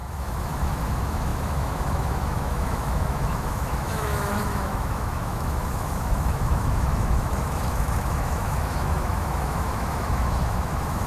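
Summer pasture field recording: flies and other insects buzzing over a steady low rumble and hiss, fading in at the start, with a short animal call about three and a half seconds in.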